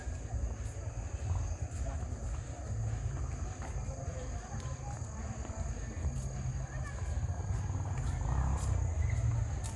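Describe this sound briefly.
Outdoor night ambience.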